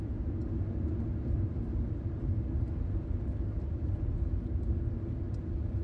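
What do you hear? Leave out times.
Steady road and engine noise inside a car cruising at highway speed.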